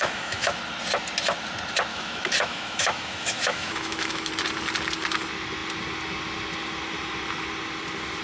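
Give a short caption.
After a short silence, a kitchen knife chops carrot on a cutting board.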